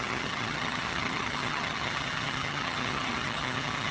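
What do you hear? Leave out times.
Diesel engine of a 2003 International 7600 rollback truck running steadily with its hydraulic pump engaged, a steady whine as the tilted bed is lowered back to flat.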